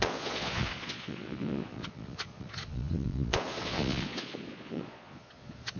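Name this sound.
rifle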